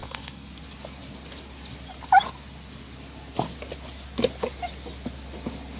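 Beagle puppy giving one short whimper about two seconds in, with short scuffling noises of paws and nose in the dirt and dry leaves.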